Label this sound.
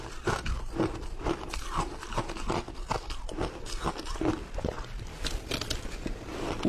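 ice chewing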